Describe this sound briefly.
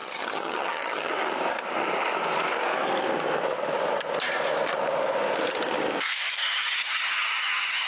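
Skateboard wheels rolling over rough concrete, broken by sharp wooden clacks of the board popping and landing.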